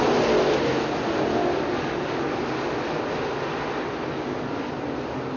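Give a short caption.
Crate late model dirt-track race cars running at speed, the V8 engines of the pack swelling and fading as the cars come round and pass.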